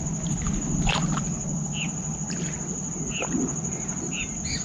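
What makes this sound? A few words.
bird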